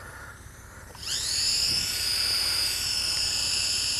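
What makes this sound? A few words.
quadcopter drone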